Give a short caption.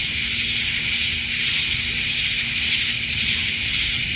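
Night chorus of insects, including cicadas: a steady, high, pulsing buzz.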